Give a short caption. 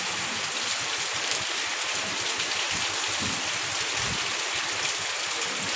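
Heavy rain pouring steadily onto a street and garden.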